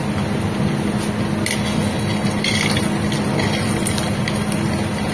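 Hot cooking oil in a kadhai sizzling softly around a small test piece of sabudana mixture, with scattered faint crackles, a sign the oil is hot enough for frying.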